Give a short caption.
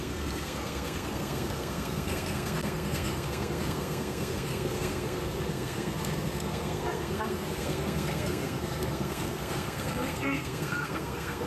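Fish deboner (meat-bone separator) running steadily with a low, even machine hum as it presses chicken meat through its perforated drum, separating the meat from bone and skin.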